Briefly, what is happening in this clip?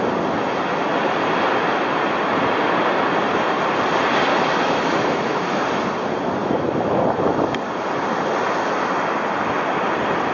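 Storm surf whipped up by a strong cold front, breaking and washing up the beach close to the microphone.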